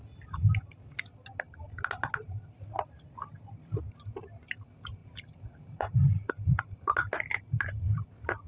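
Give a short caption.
Close-miked chewing of food: irregular wet smacks and sharp clicks of the lips and tongue, busiest in two spells, with a few dull low thuds.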